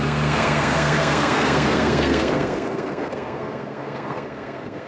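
A heavy goods truck passing close by in the opposite direction: its engine hum and tyre rush build to a peak about two seconds in, then drop away quickly, leaving the steady road noise of the moving car.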